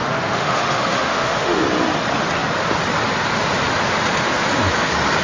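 Steady rush of river water spilling over a low stone weir.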